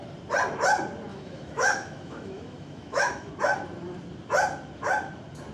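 A dog barking about seven times in short, uneven bursts, mostly in pairs, with the loudest bark about a second in.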